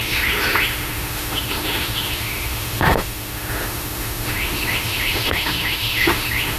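A bird singing runs of quick chirps that fall in pitch, early on and again about four seconds in, over faint outdoor background noise. Two sharp knocks stand out, one near the middle and one about five seconds in.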